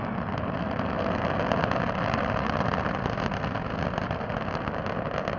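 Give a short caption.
Antares rocket's first-stage engines at launch.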